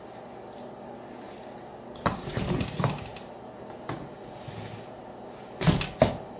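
Small metal parts clicking and knocking against the rear wheel hub of a 1986 Yamaha QT50 as the axle washer and nut are fitted by hand: a cluster of clicks about two to two and a half seconds in, and two sharper knocks, the loudest, about five and a half seconds in.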